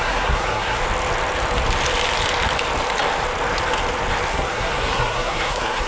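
Bicycles rolling along a road: a steady rumble of tyre and wind noise on the riding camera's microphone, with a few short clicks about three seconds in.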